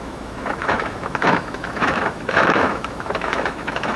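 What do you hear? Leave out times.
Compost and fertilizer poured from a bag into a freshly dug planting hole.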